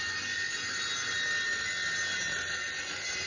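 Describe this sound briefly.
DeWalt cordless circular saw running steadily, its blade cutting through a sheet of plywood with a continuous high-pitched whine.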